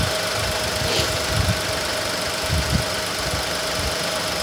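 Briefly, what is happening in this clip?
Volkswagen three-cylinder petrol engine running steadily at idle, with a steady thin whine over it. The engine is firing on all cylinders again now that a faulty coil-on-plug unit has been replaced: the cylinder-3 misfire is cured.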